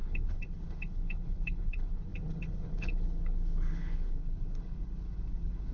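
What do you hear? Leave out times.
Steady engine and road rumble inside a van's cab.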